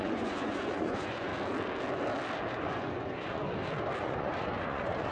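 F/A-18 Hornet fighter jet passing low and fast, its twin turbofan engines making loud, steady jet noise.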